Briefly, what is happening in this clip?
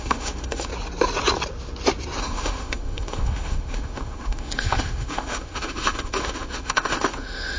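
Scattered light clicks and scrapes of small parts being handled and set down on a plastic engine-bay panel: a new camshaft position sensor, its bolt and a socket.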